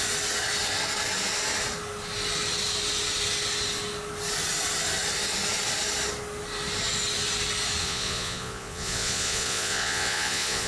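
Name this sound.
breathing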